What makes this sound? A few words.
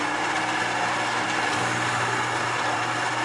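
coffee grinder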